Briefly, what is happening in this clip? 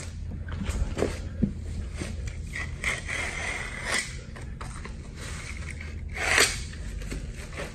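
A roll of ice and water shield membrane being unrolled and cut with a utility knife: scattered scrapes, rustles and light knocks.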